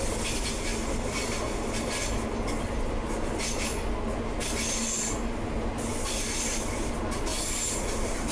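High Speed Train (HST) running along the line: a steady rumble of wheels on rail with a constant low hum, and repeated short bursts of high hissing noise.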